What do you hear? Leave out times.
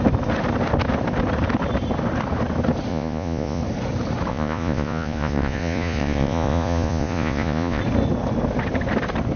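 Bajaj CT100's small single-cylinder four-stroke engine running steadily while riding, with wind buffeting the microphone.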